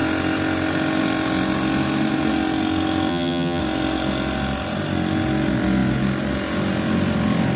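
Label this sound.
engine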